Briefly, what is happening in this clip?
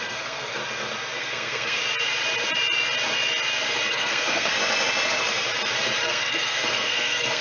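Electric hand mixer running steadily, its beaters churning a thick mash of sweet potato in a stainless steel bowl.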